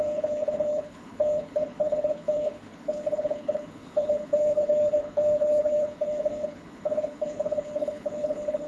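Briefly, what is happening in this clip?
Transceiver's CW sidetone, a steady tone of about 600 Hz keyed on and off in short and long pieces like Morse code, while the transmitter drives the HF linear amplifier to about 1 kW output.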